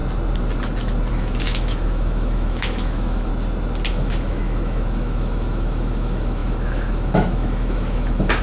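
Crisp iceberg lettuce leaves crinkling and rustling as they are pressed by hand onto a sandwich, with a few short crisp ticks. A soft thump about seven seconds in is the loudest sound. A steady low hum runs underneath.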